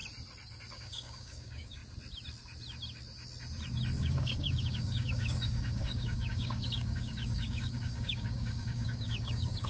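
Bantam chicks peeping: a steady stream of short, high, falling peeps from several birds at once. A low rumble joins in about three and a half seconds in.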